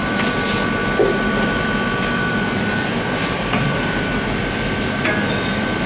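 Steady running noise of a gas-fired tilting cooking mixer: a hum with a faint high whine, with a few light metal clicks as its stirring paddle is handled.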